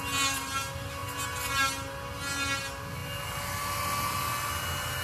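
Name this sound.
hand saw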